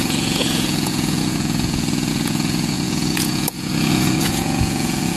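A small engine running steadily at low speed, with a brief break about three and a half seconds in.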